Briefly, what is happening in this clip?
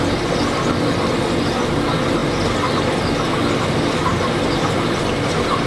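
A honing machine running steadily while an MGB rocker arm's new bushing is stroked by hand along its spinning honing mandrel to hone the bushing out to size. Under the motor's steady hum there is a light, irregular scratching of the abrasive against the bushing.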